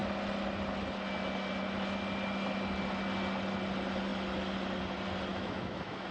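Caterpillar D6R crawler bulldozer's diesel engine running steadily at a constant pitch as the dozer pushes sand with its blade.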